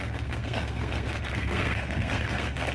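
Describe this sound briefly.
Light rustling of clothing being handled, with scattered faint crinkles, over a steady low hum.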